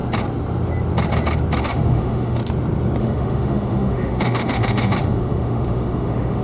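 Camera shutters clicking in short bursts, single clicks and quick strings, with a fast run of about eight clicks around four and a half seconds in, over a steady low hum.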